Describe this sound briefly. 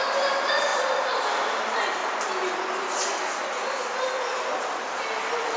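Steady hiss and rumble of road traffic passing on a dual carriageway below, with no single vehicle standing out.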